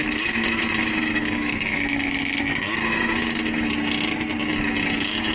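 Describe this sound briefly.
Racing snowmobile's 500 cc two-stroke engine running hard, heard from on board.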